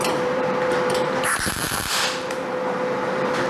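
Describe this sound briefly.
MIG welder arc crackling and spitting while tack welding a steel roof-pillar seam, with a steady hum underneath and a few louder pops.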